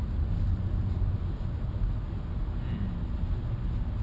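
Steady road and engine noise inside a moving car's cabin at highway speed: a continuous low rumble.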